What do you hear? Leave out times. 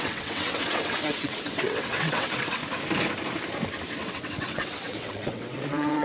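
Cattle mooing several times in a pasture.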